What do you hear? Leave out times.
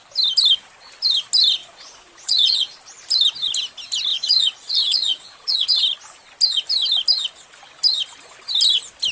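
A colony of kecial kuning white-eyes chirping together. Many short, high, downward-sliding chirps come in quick clusters with brief gaps, without pause.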